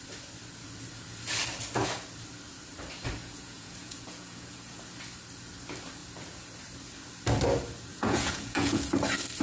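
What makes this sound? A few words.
spatula stirring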